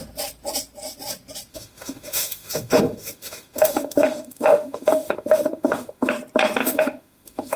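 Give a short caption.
A bristle brush dabbing and scrubbing paint stripper onto a small metal lighter part laid on aluminium foil. A few taps early give way to a long run of quick scratchy taps.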